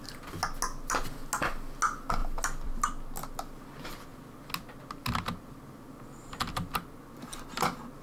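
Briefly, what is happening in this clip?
Typing on a computer keyboard.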